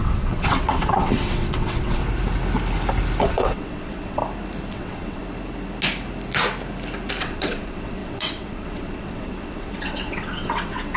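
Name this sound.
liquid pouring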